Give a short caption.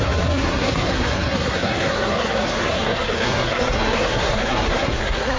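Norfolk Southern double-stack intermodal freight train rolling past: a steady rumble of wheels on rail with the clickety-clack of the cars and a faint thin tone running through it.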